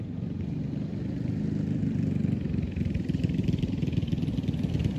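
Mini bike engine running, getting louder from about one and a half seconds in as a bike comes closer, with a fast rattle over it.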